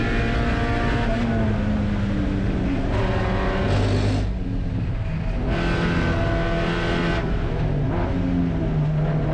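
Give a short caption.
Spec Miata race car's four-cylinder engine running hard at racing pace.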